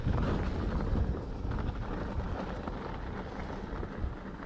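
Mountain bike rolling downhill over a dirt trail and onto gravel: tyre noise and small rattles, with wind buffeting the microphone. The noise grows quieter toward the end.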